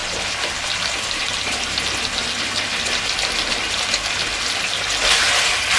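Chicken strips sizzling in a hot wok, a steady crackling hiss. About four and a half seconds in, a wooden spatula stirs them and the sizzle gets louder.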